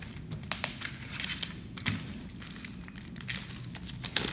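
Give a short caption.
Clear plastic wrapping crinkling and tearing as it is pulled off a pack of motorcycle battery acid.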